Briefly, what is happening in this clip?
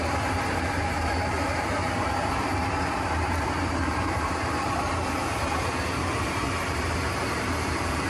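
A loud, steady mechanical rumble with a deep hum and no clear strokes or breaks.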